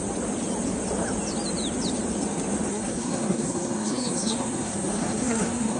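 Steady high-pitched insect drone, with a bird calling twice, each call a quick run of two or three short falling whistles.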